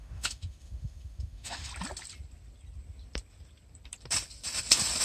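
A small hooked fish splashing in a shallow, weedy water hole, then a louder flurry of thrashing and grass rustling near the end as it is pulled onto the bank and grabbed by hand.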